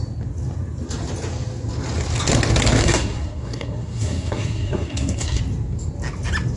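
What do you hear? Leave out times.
Budgerigars moving about in a wire cage.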